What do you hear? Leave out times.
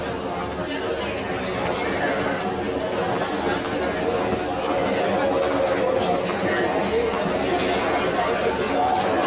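Audience chatter: many people talking at once, indistinct and steady, as a seated crowd waits.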